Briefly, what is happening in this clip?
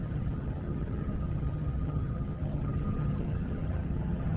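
Steady low rumble of city street traffic, with a thin, steady high whine running under it.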